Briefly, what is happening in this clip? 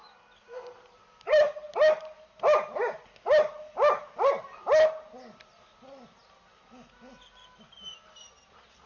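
A dog barking in quick runs.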